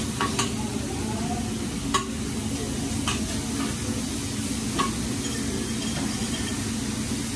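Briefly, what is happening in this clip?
Chicken and shrimp sizzling on a hot hibachi flat-top griddle as the chef turns and stirs them with metal spatulas, with a handful of sharp clicks of spatula on steel scattered through it, two of them louder. A steady low hum runs underneath.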